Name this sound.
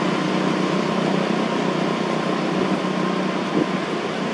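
ambient noise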